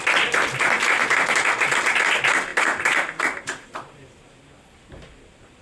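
Audience applauding: many hands clapping together, thinning out and stopping about three and a half seconds in.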